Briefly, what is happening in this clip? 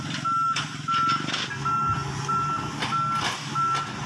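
Volvo wheeled excavator working, its warning alarm beeping in an even steady train over the diesel engine rumble.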